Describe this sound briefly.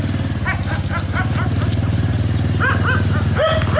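Small motor scooter with a sidecar running slowly.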